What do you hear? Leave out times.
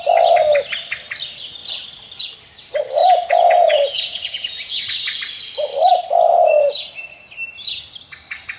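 Birdsong: dense high chirping and trilling.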